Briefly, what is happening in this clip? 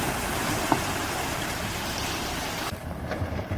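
Toyota LandCruiser LC200 wading through a creek.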